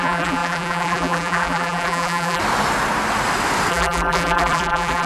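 Transport for Wales class 175 diesel multiple unit approaching at low speed: a steady drone of its diesel engines and running gear, with a single light knock about five seconds in.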